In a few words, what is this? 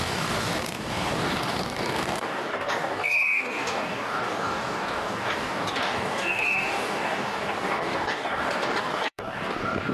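motorcycle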